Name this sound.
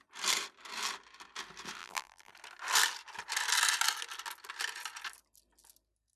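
plastic beads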